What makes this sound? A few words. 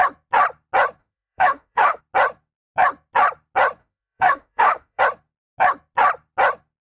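dog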